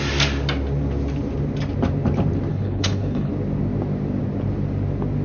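A steady low hum with a short rustle at the start and a few scattered clicks and knocks, the sharpest about three seconds in.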